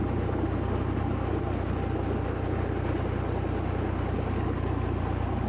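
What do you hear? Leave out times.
A heavy jet of water gushing steadily from a tube well's discharge pipe and splashing into a cement tank, over the steady running of the tractor diesel engine that drives the pump.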